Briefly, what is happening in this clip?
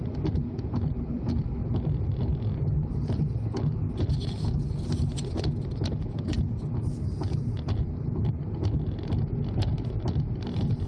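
Steady road and wind noise of a car driving at highway speed, a low rumble with many small clicks and rattles scattered throughout.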